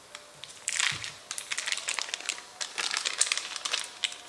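Paper wrappers being peeled off sticks of butter, crinkling in quick, irregular crackles from about a second in.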